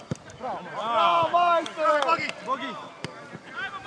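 Footballers shouting calls to one another across the pitch, in loud voices that overlap. A sharp thud of the ball being kicked comes just after the start and another about three seconds in.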